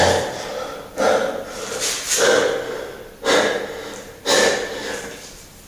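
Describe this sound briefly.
A man breathing hard from exertion as he does push-ups.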